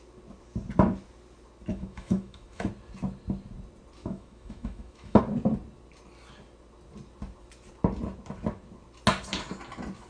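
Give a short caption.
Glass sesame oil bottle knocking and clunking on a wooden countertop as it is handled, capped and set down: a string of separate sharp knocks.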